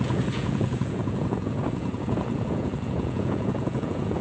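Motorcycle engine running steadily while riding at a cruise, heard from the bike itself, with wind rushing over the microphone.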